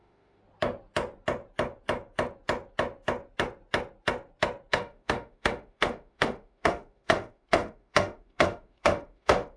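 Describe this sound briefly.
Beech wooden mallet striking the handle of a bench chisel, chopping a mortise into a timber beam.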